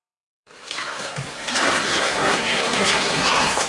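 Water sloshing in a baptistery tank as a person wades waist-deep in it, starting abruptly about a second in and growing louder.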